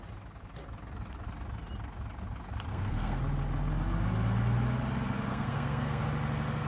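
A dump truck's diesel engine running. It grows louder about two and a half seconds in and then runs steadily.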